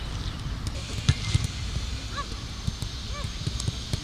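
Footballs being kicked on a grass pitch: dull thumps at irregular intervals, the loudest a little over a second in. Two short calls, each rising then falling in pitch, about a second apart in the second half.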